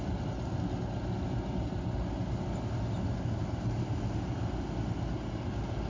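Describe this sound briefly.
New Holland TC5050 combine harvester's engine running steadily, growing gradually louder.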